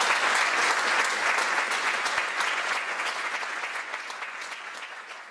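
Audience applauding, a dense mass of clapping that gradually fades away.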